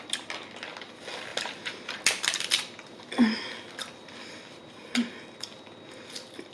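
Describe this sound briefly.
Crab leg shells being cracked and pulled apart by hand: a string of irregular sharp cracks and snaps.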